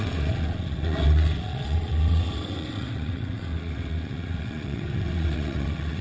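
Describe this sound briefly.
Side-by-side UTV's engine running as it drives over sand, its pitch rising and falling with the throttle throughout.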